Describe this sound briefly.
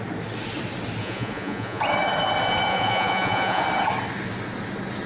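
Mini UV flatbed phone-case printer running with a steady mechanical hum and soft recurring swells of hiss as its print and UV-lamp carriage works over the case.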